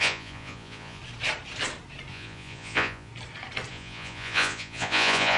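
White plastic clothes hangers clicking and clacking against each other as they are slid out of garments and stacked. A few separate sharp clacks come first, then a busier, louder rattle of hangers about five seconds in.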